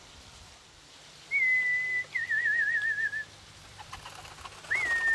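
A person whistling three clear notes: a short steady one, then a warbling one that wavers and sinks slightly, then one that swoops up and holds.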